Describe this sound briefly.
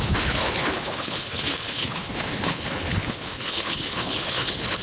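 Footsteps and the swish of legs brushing through dry prairie grass, soft and uneven.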